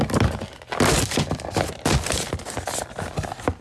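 A rapid, irregular run of knocks, thuds and crackles, loudest about a second in and again about two seconds in, dying away near the end.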